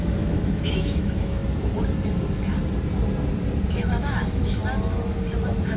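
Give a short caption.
Seoul Line 2 subway train running, heard from inside the car: a steady low rumble of wheels and running gear with frequent light clicks and ticks, and a faint whine that slowly falls in pitch.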